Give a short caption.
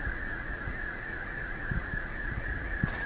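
Slow-scan television (SSTV) picture signal in Scottie S2 mode, received on the 20-metre band through a Kenwood TS-2000: a continuous warbling tone that wavers rapidly within a narrow pitch range, the sound of image lines being sent.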